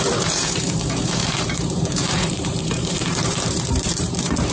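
Butter sizzling faintly and steadily in a frying pan under a grilled ham and cheese sandwich. A couple of light taps from the spatula and knife on the pan come about four seconds in and near the end.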